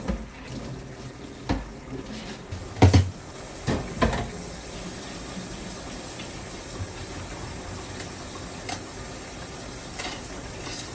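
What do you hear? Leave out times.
Kitchen tap running a steady spray into a stainless-steel sink over a wire dish rack.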